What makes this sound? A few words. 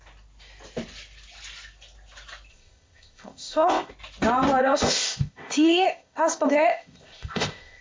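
water tap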